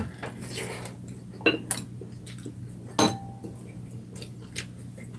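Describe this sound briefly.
Tableware clinks during a meal: chopsticks and metal kitchen scissors knocking against bowls and a serving plate, about six short sharp clinks.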